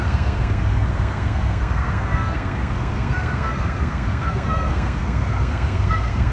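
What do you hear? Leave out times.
Geese honking on and off, with short faint calls scattered through, over a steady low rumble.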